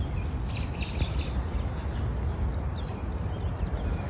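Small birds chirping, with a quick run of four short high chirps about a second in and a few scattered ones after, over a steady low outdoor rumble.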